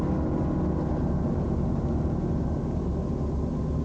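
Low, sustained ringing drone from the trailer's soundtrack, the long tail of the sting under the title card, slowly fading.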